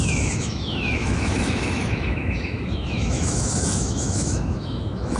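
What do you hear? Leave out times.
A songbird calls with several downward-sliding notes, one running into a short trill, over a steady low rumble of outdoor background noise with patches of high hiss.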